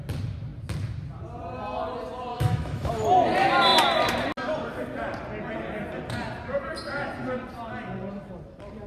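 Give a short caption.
Volleyball rallies in an echoing gym: sharp slaps of the ball being struck by players.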